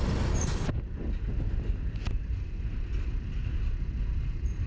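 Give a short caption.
Freight train cars rolling past close by: a steady low rumble of steel wheels on the rails.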